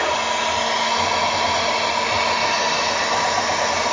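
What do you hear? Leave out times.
High-speed CNC router spindle running steadily while a small cutter engraves a shallow logo into aluminium plate.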